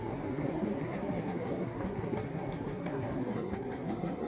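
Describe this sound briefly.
A long freight train of car-transporter wagons passing through at speed.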